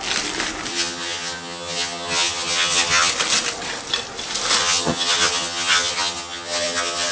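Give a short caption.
Plastic cling wrap crinkling and crackling in irregular bursts as hands fold it, together with a leaf, around a fried beef patty.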